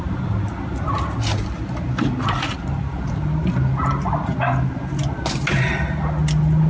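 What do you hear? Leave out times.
Dry aerial roots and string being handled.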